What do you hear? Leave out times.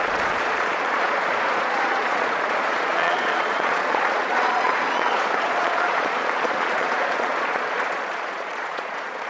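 Sustained applause from a large audience in a big hall.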